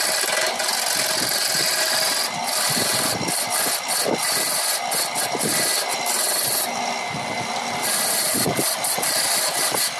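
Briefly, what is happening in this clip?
Wood lathe running while a hand-held turning tool cuts into a spinning wooden blank, throwing off shavings and chips. It makes a continuous rasping, scraping cut that is uneven in strength.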